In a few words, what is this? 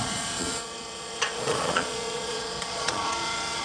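transfer pump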